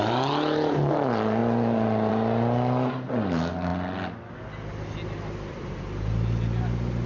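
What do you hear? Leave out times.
BMW E92 coupe engines revving and accelerating away.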